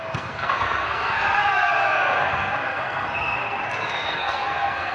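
Volleyball game in a gym: the ball struck a few times with sharp smacks amid players' shouts and calls.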